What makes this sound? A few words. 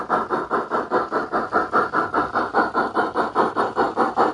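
model locomotive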